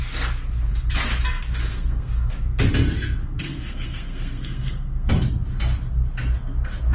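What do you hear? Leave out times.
Light metallic clinks, taps and scrapes of hand tools handling aluminum sheet-metal aircraft parts, coming irregularly, over a low steady hum.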